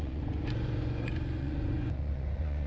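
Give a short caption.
Suzuki V-Strom 650's V-twin engine running under way, the revs rising and falling several times as the throttle is opened and closed.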